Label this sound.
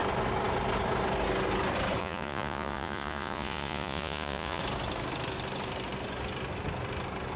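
truck engine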